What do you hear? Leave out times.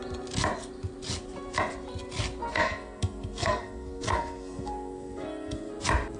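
Chef's knife chopping an onion on a wooden butcher-block cutting board.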